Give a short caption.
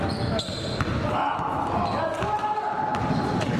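Basketball bouncing on a gym floor as players dribble during a game, with players' indistinct shouts and chatter echoing in a large gym.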